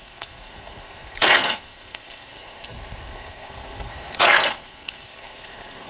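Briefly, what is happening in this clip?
Glock 17 9mm pistol fired in slow, single shots.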